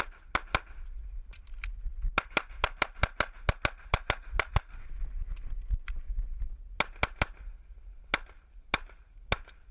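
ZEV Speedgun competition pistol firing a fast course of fire, about thirty shots, mostly in quick pairs, with a gap of about two seconds a little past halfway. A low rumble runs underneath.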